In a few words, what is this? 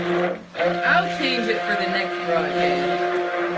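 stick blender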